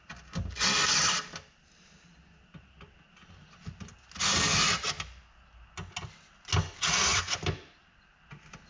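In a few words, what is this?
cordless drill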